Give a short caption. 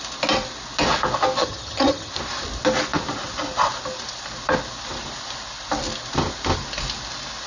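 Acorn-flour-coated zucchini slices sizzling in a nonstick frying pan, with two spatulas clicking and scraping against the pan at irregular intervals as the slices are turned.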